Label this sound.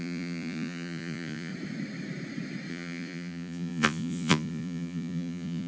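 background noise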